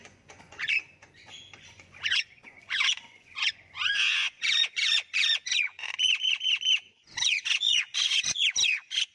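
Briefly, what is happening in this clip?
Common myna calling: scattered short chirps build into quick runs of whistled, chattering notes.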